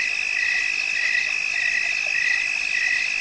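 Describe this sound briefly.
Night-time chorus of calling insects and frogs.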